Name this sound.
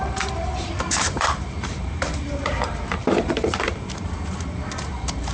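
handling noise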